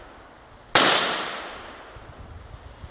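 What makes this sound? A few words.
rifle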